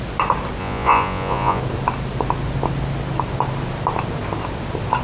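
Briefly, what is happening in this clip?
A metal spoon clinking and scraping against a ceramic plate while pushing flour and chopped herbs off it.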